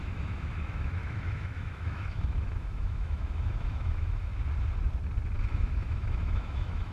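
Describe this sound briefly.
Air rushing past a paraglider's camera during flight: a steady low rumble of wind buffeting the microphone, with a higher steady whine above it that briefly drops out a few times.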